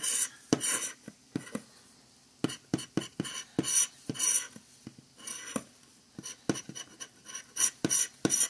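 Scratch-off lottery ticket being scratched with a handheld scratcher: short rasping strokes and clicks in irregular bunches, with brief pauses about one and a half and four and a half seconds in.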